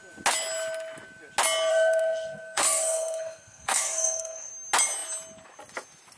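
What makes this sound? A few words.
revolver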